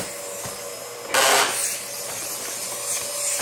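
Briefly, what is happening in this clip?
Dyson DC14 upright vacuum cleaner running over carpet, its motor whining steadily.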